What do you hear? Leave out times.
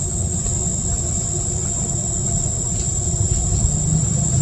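Steady high-pitched insect drone over a low rumble.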